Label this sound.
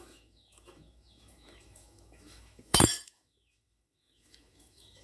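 cutlery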